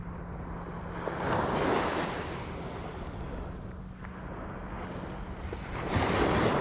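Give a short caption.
Small surf waves breaking and washing up onto the beach.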